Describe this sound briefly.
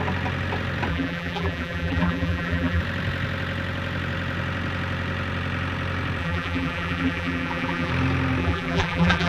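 JCB 3DX backhoe loader's four-cylinder diesel engine running steadily while the backhoe digs and moves soil, with several short metallic clanks from the arm and bucket scattered through.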